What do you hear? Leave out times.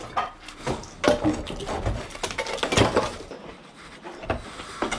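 A long pole knocking and scraping against the rendered plaster of a house wall: a run of irregular sharp taps, sounding the render to find hollow, loose spots among the cracks.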